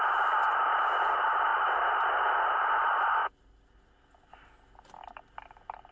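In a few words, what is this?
radio static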